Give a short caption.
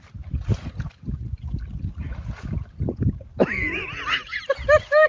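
Water splashing as a man wades and scrambles in a creek after falling in from a log.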